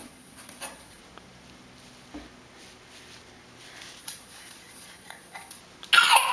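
A baby's short breathy laughs, several in quick succession, starting about six seconds in and close to the microphone; before them only faint room sounds.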